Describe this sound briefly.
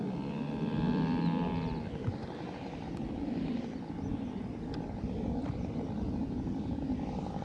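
Petrol engine of a 4-metre radio-controlled Cessna scale model coming in to land.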